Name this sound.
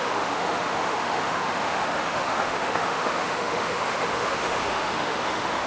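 stream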